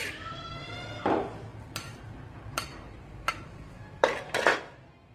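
Metal spatula knocking and scraping in an empty metal wok: a ringing clang at the start, then about six more clanks spaced under a second apart, fading out near the end.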